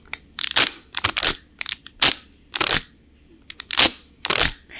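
Paper party blowout (fukimodoshi) blown in a series of short puffs, its paper tube crinkling as it shoots out and curls back. About ten brief rustling bursts, unevenly spaced, with no whistle tone.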